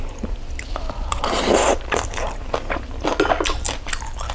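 Close-miked mouth sounds of someone chewing a mouthful of pan-fried rice-flour cake with egg (bột chiên), with many small sharp clicks and one longer, noisier burst about one and a half seconds in.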